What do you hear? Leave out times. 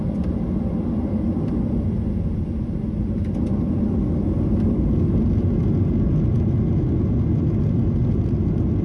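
Boeing 737-800's CFM56-7B jet engines running at low taxi power, heard inside the cabin over the wing.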